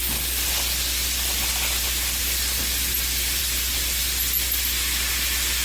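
Chicken and vegetable kebabs sizzling on the hot plates of a George Foreman electric grill as marinade is spooned over them: a steady hiss with a few faint ticks.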